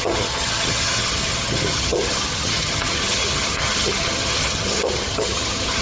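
Chopped moringa leaves, onions and garlic sizzling in ghee in a nonstick wok while a wooden spatula stirs them, with a steady frying hiss and a handful of short knocks and scrapes of the spatula against the pan.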